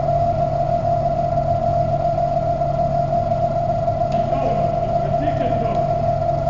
Geležinkelio g., Vilnius, Lithuania - LED information board hum
Resonant hum of an LED board in a subterranean passage underneath Vilnius train station. Recorded from a point-blank distance with ZOOM H5.
Vilniaus apskritis, Lietuva, 30 January